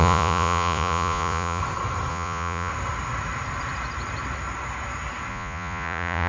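Electric multiple-unit passenger train running away down the line, its rumble and rail noise fading steadily as it recedes.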